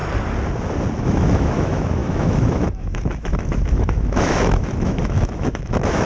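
Airflow rushing over an action camera's microphone during a tandem parachute descent under canopy. A steady, dense rush eases about two and a half seconds in, then returns in short gusts twice as the canopy comes in to land.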